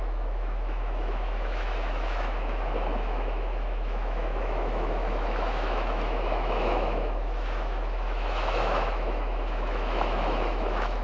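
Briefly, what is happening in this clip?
Small sea waves breaking and washing up on a sandy shore.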